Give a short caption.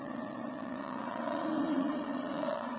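Flat-hone sharpening machine running with a steady hum while a curved grooming shear blade is ground freehand against its spinning disk to raise a burr.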